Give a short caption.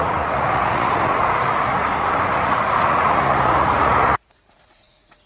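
Road traffic on a busy highway running close by, a steady rushing noise with a low engine hum that grows louder as vehicles approach.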